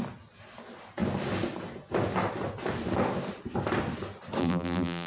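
Hands rummaging through clothes inside a large non-woven shopping bag, rustling and crinkling in irregular bursts.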